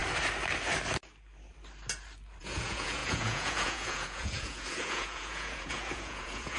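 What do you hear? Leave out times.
Paper tissue rubbing and wiping around the inside of a stainless steel electric skillet: a steady scratchy scrubbing with scattered light clicks on the metal.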